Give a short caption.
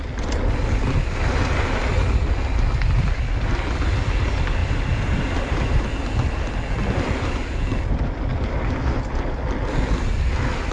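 Wind rumbling over the microphone of a mountain bike riding a flow trail, with the hiss of tyres over dirt and gravel that swells and fades as the trail turns.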